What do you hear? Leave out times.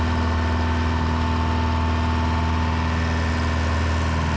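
Small river ferry's engine running steadily under way, heard from the open deck with a strong low hum.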